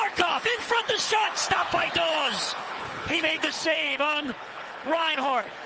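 Ice hockey broadcast audio: a commentator's voice over steady arena crowd noise, with several sharp clacks of sticks and puck during play.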